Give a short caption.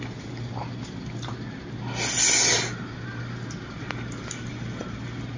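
Table eating sounds: light clicks of chopsticks against dishes as cucumber kimchi is picked up, over a steady low hum.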